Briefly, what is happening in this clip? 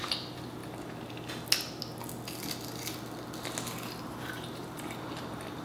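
Close-up eating sounds of a person biting and chewing sauced chicken wings, with irregular crunches and small clicks, over a steady low hum.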